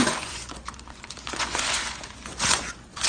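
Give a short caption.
Packing material being unwrapped by hand: paper and plastic wrapping crinkling and rustling in bursts with short pauses.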